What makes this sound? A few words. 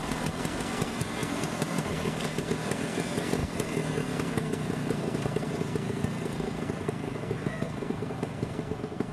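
motorcycle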